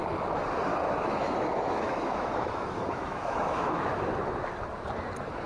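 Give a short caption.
Small sea waves breaking and washing up a sandy shore.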